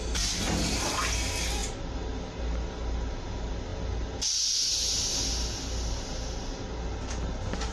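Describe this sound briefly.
Long Island Rail Road M7 railcar toilet flushing: water sprays into the stainless steel bowl in three bursts.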